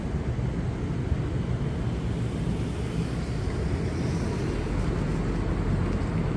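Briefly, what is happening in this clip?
Steady low outdoor rumble of wind on the microphone and background noise.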